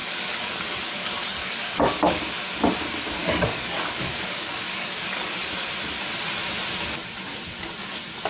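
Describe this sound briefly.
Pieces of meat sizzling in a frying pan, stirred with a plastic spatula that scrapes and knocks against the pan now and then.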